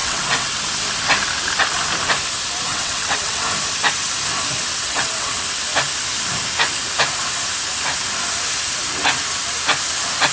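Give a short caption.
Steam traction engine chuffing from its chimney as it moves off.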